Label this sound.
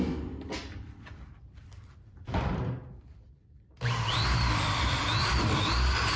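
power tools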